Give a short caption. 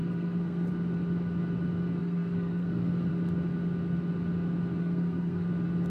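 Jet airliner cabin noise in flight: a steady rush of engine and airflow with a strong low hum and a few faint, steady higher whines, unchanging throughout.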